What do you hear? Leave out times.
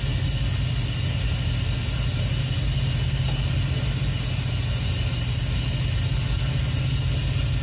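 Brazing torch flame giving a steady low roar while a copper refrigerant line joint is heated and brazed, with a few faint ticks.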